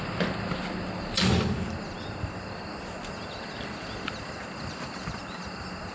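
A single sharp knock about a second in, over faint steady background noise with a few small ticks.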